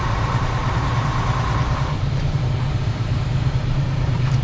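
Western Star semi truck's diesel engine running steadily inside the cab as the rig rolls slowly with a trailer behind it, a low drone with road noise. A faint higher whine sits over it for about the first two seconds.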